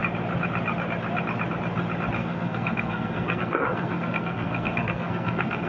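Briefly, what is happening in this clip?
Large band sawmill running steadily: a constant machine drone with a fast, even pulse, unchanging throughout.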